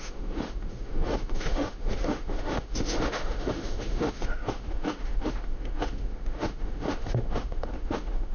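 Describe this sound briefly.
Dense reshaped ice dusted with milk powder being bitten and chewed.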